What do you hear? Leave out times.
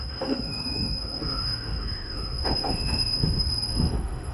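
Wakasa Railway diesel railcar pulling into the station and braking: its engine rumble grows louder as it draws near, with a high, steady squeal from the wheels and brakes as it slows.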